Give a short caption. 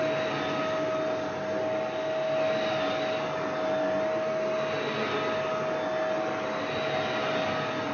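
Shark Navigator NV201 upright vacuum cleaner running on carpet.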